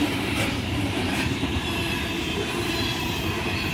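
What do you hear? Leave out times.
Union Pacific intermodal freight train rolling past at close range: a loud, steady rumble of wheels on rail, with a high wavering squeal from the wheels and irregular clicks over the rail joints.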